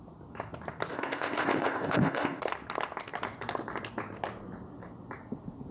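A small audience applauding by hand, starting about half a second in, densest in the middle and thinning out near the end.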